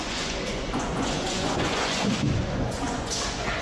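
Indoor airsoft match noise heard from a player's camera: a steady background din with a few sharp thumps and taps a little after midway, from players moving among the bunkers and BB fire striking them.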